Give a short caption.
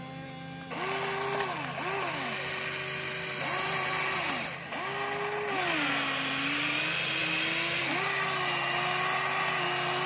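HUINA remote-control model excavator's small electric motors whining as it works the arm and bucket in mud.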